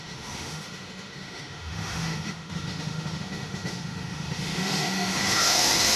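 A motor vehicle engine running steadily, growing louder over the last couple of seconds.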